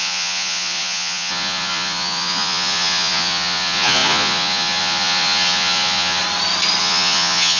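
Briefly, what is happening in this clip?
DST-40C wafer cone baking machine running: a steady low hum with a hiss, joined later by a wavering high whistle that rises and falls.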